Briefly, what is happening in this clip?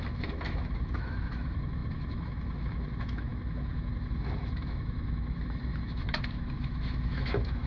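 Steady low rumble on a boat.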